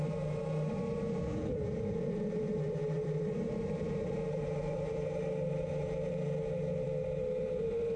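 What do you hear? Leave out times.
Drone motors and propellers whining steadily.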